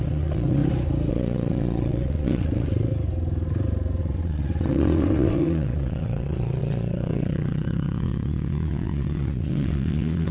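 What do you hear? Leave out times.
Dirt bike engine running and revving up and down as it is ridden over a rough trail, its pitch rising and falling continually, with scattered knocks and rattles from the bike on the rough ground.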